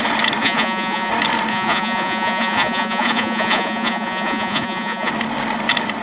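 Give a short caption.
Off-road rally car driving along a rough dirt track, heard from inside the cockpit: the engine running with its revs rising and falling, under a constant clatter and rattle of the car's body and fittings with many sharp knocks.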